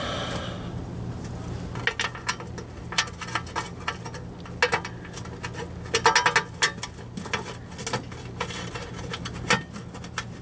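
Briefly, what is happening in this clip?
Irregular small metallic clicks, taps and scrapes of pan bolts being threaded by hand into a Jeep 44RE automatic transmission's oil pan. A steady low hum runs underneath, with a few breaths.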